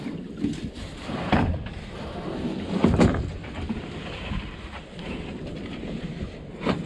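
Hollow plastic fishing kayak knocking and scraping against a motorboat's gunwale as it is hauled aboard, with three heavy thumps, over a steady rumble of wind on the microphone.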